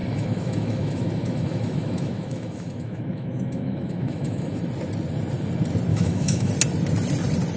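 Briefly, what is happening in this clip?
Steady engine and tyre noise of a car driving on a snowy street, heard from inside the cabin.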